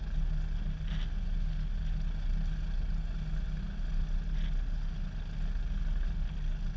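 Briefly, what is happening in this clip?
Cessna 172SP's four-cylinder Lycoming IO-360 engine and propeller running steadily at low power with the plane standing still on the ground, at an even level throughout.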